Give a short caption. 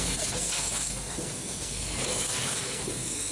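Rotary zipper-pouch packing machine starting and running.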